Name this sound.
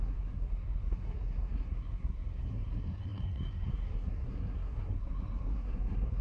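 ship engine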